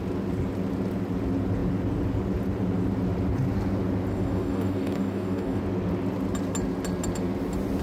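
Large electric box fan running with a steady hum and rush of air. A few light clicks come near the end as glass tubing and plastic hose are handled against the glassware.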